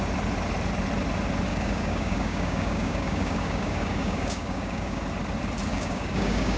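Diesel engines idling with a steady low drone: a Hyundai HG170 motor grader close by, and a dump truck whose engine has just been started. Brief sharp sounds come about four and five and a half seconds in.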